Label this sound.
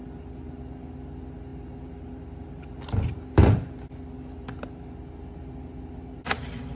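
plastic bag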